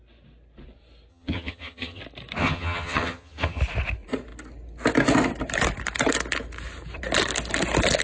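A toy box's packaging being torn open by hand: ripping and crinkling of the box and its plastic window film. It starts about a second in and grows louder and busier about four and a half seconds in.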